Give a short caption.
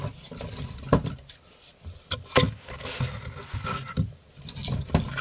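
Kindling and birch bark being laid into the firebox of a brick wood stove.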